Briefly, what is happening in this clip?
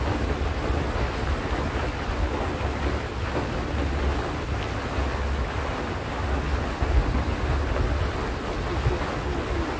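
Pond fountain jets splashing steadily down into the water, a continuous hiss and patter of falling water, with an uneven low rumble underneath.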